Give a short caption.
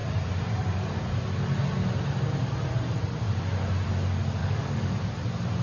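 Steady low rumbling hum, with no speech over it.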